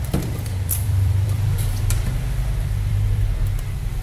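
A steady low hum throughout, with a few light clicks and taps from handling the opened tablet's plastic casing.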